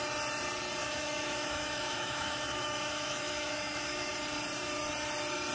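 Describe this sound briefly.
Hydraulic power unit of a vertical clothing baler running with a steady hum.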